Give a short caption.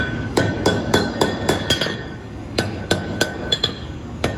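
Hand hammer striking red-hot pattern-welded steel on an anvil, forging a spear head.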